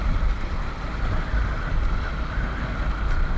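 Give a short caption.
Motorcycle riding on a busy road: steady wind rush on the microphone over the engine and road rumble.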